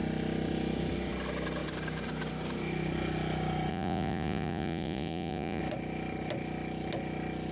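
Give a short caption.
Small petrol engine, most likely the portable generator, running steadily at a constant speed.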